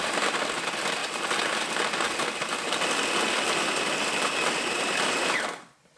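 Countertop food processor running, chopping raw abalone with salt, garlic and chilli into fine chunks, then stopping about five and a half seconds in. A steady high whine joins the motor noise partway through, and a couple of clicks follow near the end.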